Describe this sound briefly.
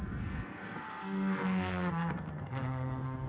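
Race car engines at full throttle on the circuit, rising in pitch through the gears.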